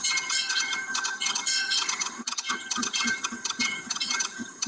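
A steam locomotive's bell ringing over and over as the engine moves off, each swing giving a clang that rings on.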